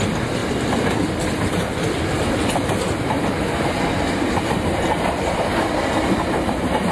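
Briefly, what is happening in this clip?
Freight wagons of an SCT Logistics intermodal train (louvre vans and refrigerated vans) rolling steadily past: a continuous rumble of steel wheels on rail with repeated clicks of the wheels passing over the track.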